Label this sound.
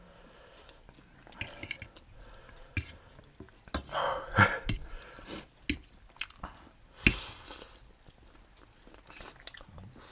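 eating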